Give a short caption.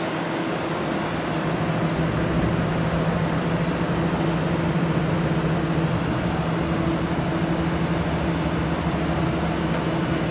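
Truck engine running with the hydraulic system of a Hi Ranger 5TC-55 aerial lift working the boom.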